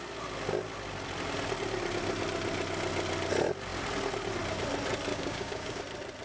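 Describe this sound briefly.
Fiat Ritmo 130 TC Abarth's two-litre Lampredi twin-cam four-cylinder, fed by two twin-choke horizontal carburettors, running with the throttle blipped.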